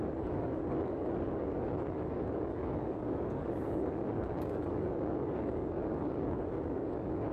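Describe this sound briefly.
Steady road and engine noise heard inside a moving car's cabin, even throughout with no sudden events.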